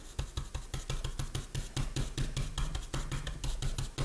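Stencil brush pouncing paint through a plastic stencil onto a small wooden sign: quick, fairly even tapping, several dabs a second.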